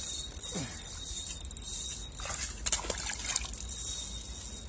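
Hooked bass splashing at the water's surface while it is played on the rod, with a cluster of several splashes a little past the middle.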